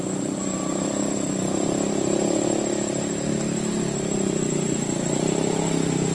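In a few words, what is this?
engine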